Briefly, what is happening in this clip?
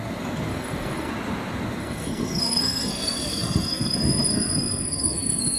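London Underground S7 Stock train on the platform road, its wheels squealing in thin high tones over the train's rumble.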